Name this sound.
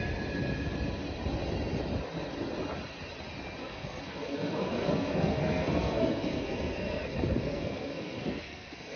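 freight train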